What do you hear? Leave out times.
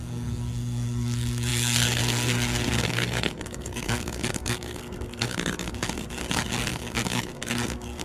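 High-voltage fractal-burning transformer humming steadily as current arcs and burns across wet oak wood.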